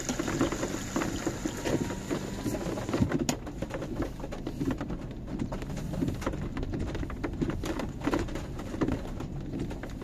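Rain pattering irregularly on a car's roof and windscreen, heard from inside the cabin over a steady low rumble of the moving car.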